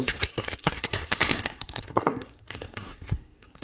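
Tarot cards shuffled by hand: a quick run of papery slaps and rustles, densest in the first two seconds, then a few scattered ones.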